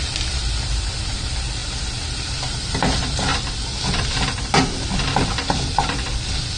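Wooden spatula stirring diced zucchini in a nonstick pan, with a handful of short taps and scrapes against the pan, the clearest about two and a half and four and a half seconds in, over a soft steady sizzle from the hot pan.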